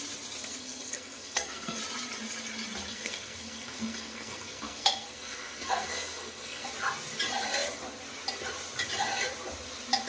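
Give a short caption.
Raw chicken pieces being stirred into hot onion masala in an aluminium pressure cooker with a metal spatula: repeated scraping and clinking of metal on the pot over a steady sizzle.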